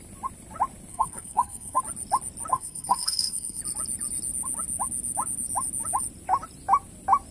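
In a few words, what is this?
waterhen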